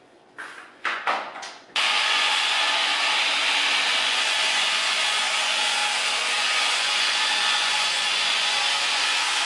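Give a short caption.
Handheld circular saw making a long rip cut through a wooden board.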